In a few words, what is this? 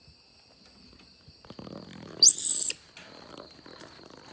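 animal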